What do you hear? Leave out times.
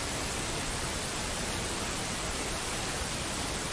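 Steady white noise: an even, unchanging hiss spread evenly from low to high pitch.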